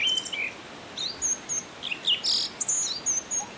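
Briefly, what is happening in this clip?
Small birds chirping and singing in quick trills of short repeated notes, in bouts with brief pauses between them.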